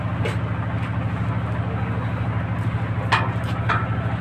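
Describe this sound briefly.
Steady low drone of ship's machinery running, with a handful of sharp metallic clicks and taps scattered over it.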